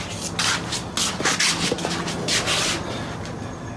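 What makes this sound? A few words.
handling noise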